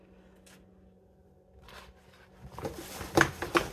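A quiet moment, then from about two seconds in a run of irregular rustling and handling noises as hands rummage through a reusable shopping tote of empty product packaging.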